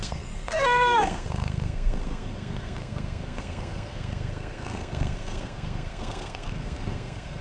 Sound effects > Animals
250629 Perran greeting meow - MKE600
Subject : Date YMD : 2025 June 29 Sunday Morning (07h30-08h30) Location : Albi 81000 Tarn Occitanie France. Sennheiser MKE600 with stock windcover P48, no filter. Weather : Sunny no wind/cloud. Processing : Trimmed in Audacity. Notes : She often meows when we come close to her or about to pet her. But she doesn't meow when she comes over for pets or anything, she just meows for food otherwise. Tips : With the handheld nature of it all. You may want to add a HPF even if only 30-40hz.
Tascam, mke600, meowing, FR-AV2, mke-600, meow, cat, Perran, Middle-aged, greeting, hello, fat, female, indoor